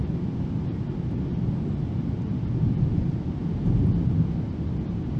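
Steady low rumble of a GO Transit commuter train running along the tracks, heard from inside a passenger coach, swelling slightly about halfway through.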